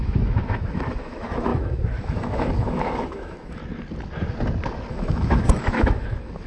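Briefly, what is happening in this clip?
Wind rushing over the microphone of a mountain bike descending a gravel track, with tyre noise on the gravel.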